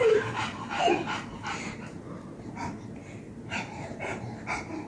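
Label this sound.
dog panting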